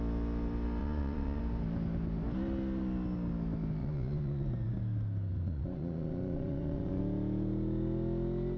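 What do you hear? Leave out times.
Honda VFR750F RC36's 748 cc 90-degree V4 engine heard from the rider's seat while riding. The engine pitch climbs steadily under throttle and drops sharply at gear changes.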